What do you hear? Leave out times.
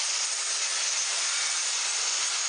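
Power tools cutting and drilling metal: an angle grinder cutting steel tube.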